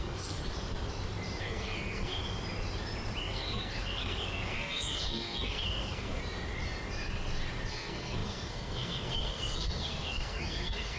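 Several songbirds singing in woodland, many short repeated chirps and trills overlapping, over a steady low background rumble.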